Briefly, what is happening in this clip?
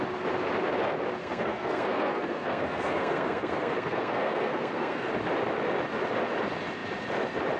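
Freight cars of a BNSF manifest train rolling past on a curve: a steady rumble and clatter of steel wheels on rail, with thin wheel squeals coming and going.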